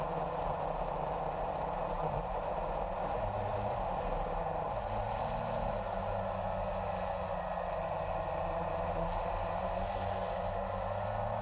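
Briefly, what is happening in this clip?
Motor of a radio-controlled model jet running steadily in flight, heard up close from its onboard camera.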